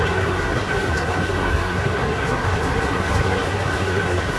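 French fries deep-frying in hot oil in a pan: a steady bubbling sizzle with scattered tiny crackles. A steady high tone runs underneath.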